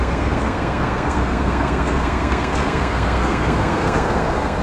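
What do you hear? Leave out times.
Steady city street traffic noise.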